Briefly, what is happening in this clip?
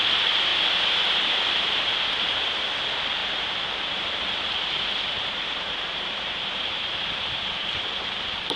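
Water rushing and splashing around a vehicle's wheels as it drives slowly through a flooded creek crossing.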